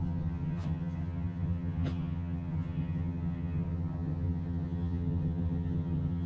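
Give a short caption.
Airbus A319 cabin noise on approach: a steady low rumble of engines and airflow heard from inside the cabin, with a faint hum that comes and goes.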